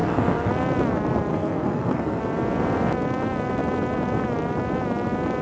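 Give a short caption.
Parrot Disco fixed-wing drone's electric motor and pusher propeller buzzing in flight, heard from on board with wind rushing past. The whine wavers up and down in pitch as the throttle and airspeed change.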